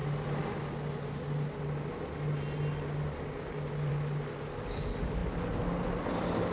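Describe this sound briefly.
Car engine and road noise as a car is driven.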